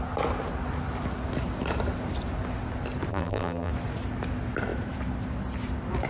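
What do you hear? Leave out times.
Pickleball rally.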